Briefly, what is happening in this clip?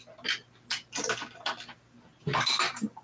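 Hard objects clattering and knocking together as they are rummaged through and handled.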